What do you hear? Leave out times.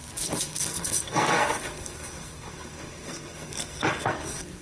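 Cling film rustling over a glass mixing bowl as the bowl is handled on a tabletop, with scattered light clicks and knocks of glass and utensils.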